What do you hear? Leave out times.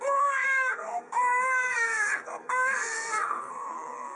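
Fussy newborn baby crying hard, a string of about six short, high-pitched wails with brief pauses between them.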